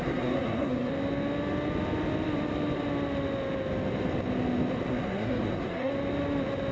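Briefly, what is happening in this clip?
Motorcycle engine running at speed, heard from a camera mounted on the bike.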